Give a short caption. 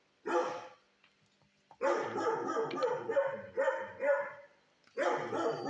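Shelter dogs barking in the kennels.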